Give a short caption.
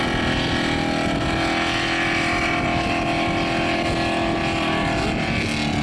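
Holden VR Commodore V8 held at high revs in a burnout, rear tyres spinning and smoking.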